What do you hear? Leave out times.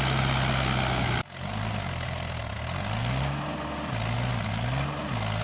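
Mahindra 575 DI XP Plus tractor's four-cylinder diesel engine running as it pulls a puddler through flooded paddy mud on cage wheels.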